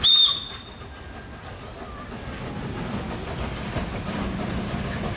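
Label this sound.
steam locomotive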